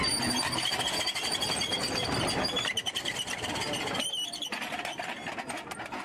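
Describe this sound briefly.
A row of metal prayer wheels squeaking and clattering on their spindles as a hand spins them one after another, with high-pitched squeals.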